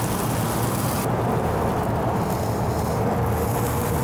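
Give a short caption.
Yoder YS640 pellet grill running hot, its fan giving a steady low hum, with a sizzling hiss from the sauce-glazed bacon strips on the grate over the firebox.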